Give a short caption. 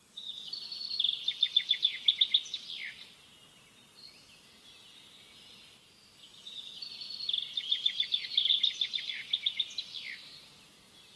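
A songbird singing the same phrase over and over.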